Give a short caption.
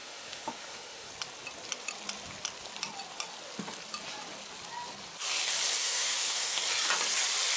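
Kadai paneer gravy in a large iron kadai, with a white creamy mixture just added, frying and being stirred with a slotted metal spatula.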